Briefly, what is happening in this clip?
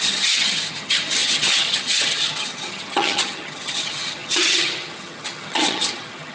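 A camper trailer's stone shield being hooked back onto the front of the trailer: a series of irregular knocks, clunks and scrapes.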